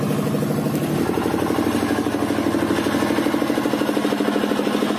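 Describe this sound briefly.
Engine powering a truck-mounted hydraulic log splitter, running steadily under the work of splitting logs.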